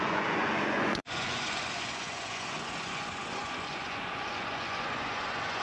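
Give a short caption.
Wind rushing over a handlebar-mounted action-camera microphone, with tyre noise on the road, on a moving road bike.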